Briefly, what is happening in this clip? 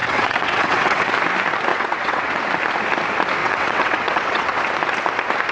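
A brass ensemble's last low held chord dies away.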